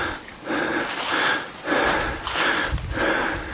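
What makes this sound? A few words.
footsteps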